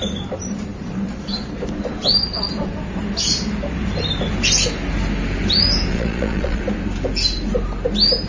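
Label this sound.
canary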